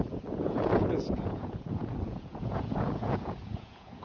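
Wind buffeting a phone's microphone, an uneven low rumble that rises and falls.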